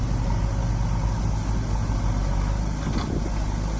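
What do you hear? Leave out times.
Diesel engines of a Mahindra Arjun 555 DI four-cylinder tractor and a backhoe loader running together: a loud, steady low drone that holds an even pace.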